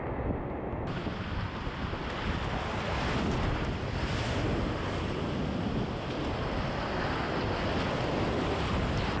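Whitewater rapids rushing loudly around a kayak, heard close up from the paddler. The sound is duller at first and turns brighter about a second in.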